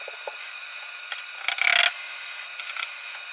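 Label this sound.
hand tool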